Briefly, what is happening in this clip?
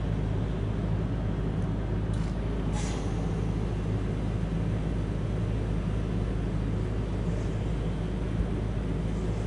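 Bosch inverter heat pump outdoor unit running in a defrost cycle: a steady inverter compressor hum made of several low tones, holding an even level.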